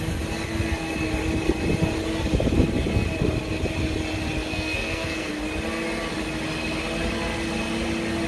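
Lawn mower engine running steadily, with a louder, uneven stretch about one and a half to three seconds in.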